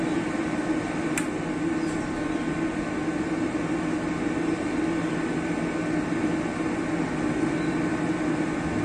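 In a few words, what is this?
welding arc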